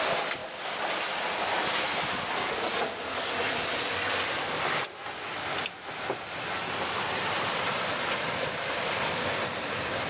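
Wind buffeting the microphone over the rush of sea water along the hull of a sailboat under sail in choppy water: a loud, steady rush that dips briefly twice about halfway through.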